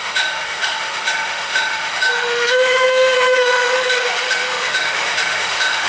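A level-crossing bell ringing steadily, about two strokes a second. It is joined about two seconds in by one long blast of steam whistle from an approaching narrow-gauge NA-class steam locomotive.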